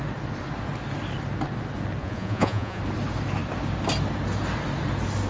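A steady low engine hum, as from a vehicle or machine running on a building site, with a few sharp knocks and clinks over it.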